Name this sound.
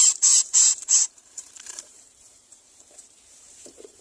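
animal call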